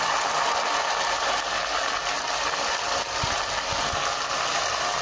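Canned sardines in tomato sauce sliding into a pan of hot oil with sautéed garlic and onion, sizzling steadily, with a couple of soft low thuds about three and a half and four seconds in.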